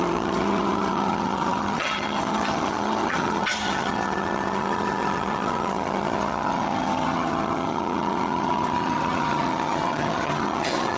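Pressure washer running with a steady hum while its water jet sprays onto the truck's chassis. A few short sharp knocks come about one and a half to three and a half seconds in and again near the end.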